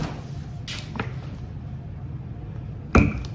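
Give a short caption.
Things being handled on a granite kitchen counter: a few soft rustles.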